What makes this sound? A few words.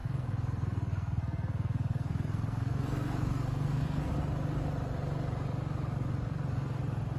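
motorcycle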